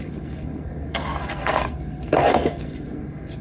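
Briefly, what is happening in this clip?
Soft stuffed cookies being broken and pulled apart by hand.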